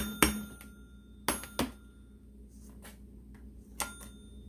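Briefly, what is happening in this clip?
Metal tools and engine parts clinking and tapping on a workbench: scattered sharp knocks, each with a brief metallic ring, coming in small clusters.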